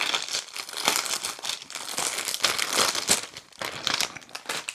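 Clear plastic packaging crinkling and crackling in irregular bursts as a wrapped bundle of small bags of diamond painting drills is pulled open and lifted out of its sleeve.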